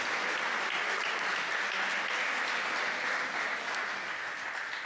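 Audience applauding, the clapping gradually dying away near the end.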